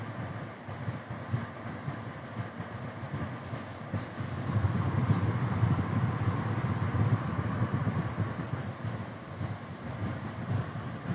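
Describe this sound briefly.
Car driving along a road.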